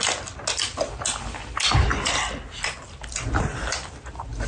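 Two people chewing momos (dumplings) close to the microphone: wet mouth smacks and clicks scattered throughout.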